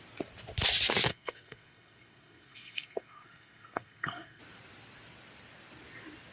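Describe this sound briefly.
Handling noises.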